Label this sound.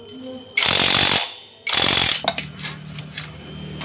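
impact wrench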